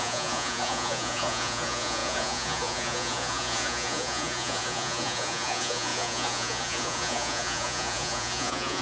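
Aquarium water noise: a steady rush and bubbling of water from the tank's aeration bubble columns, with a low steady hum underneath.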